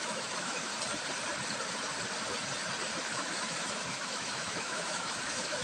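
Steady, faint hiss of a small stream's running water, even throughout with no distinct events.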